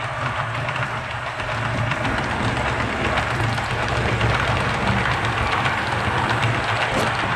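Märklin model train running on its track: a low motor hum under the rattle of metal wheels and the sliding center-rail pickup ski, growing louder as the train approaches. Closely spaced clicks come in about halfway through as the hopper cars pass close by.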